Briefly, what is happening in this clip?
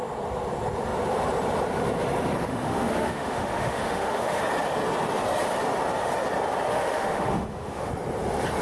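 Freight train of tank-container wagons passing close by at speed, a loud steady rumble with wheels clacking over rail joints.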